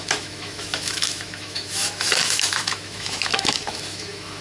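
Scattered clicks and rustles of flour being measured into a plastic mixing bowl, with a cluster of them a little past halfway.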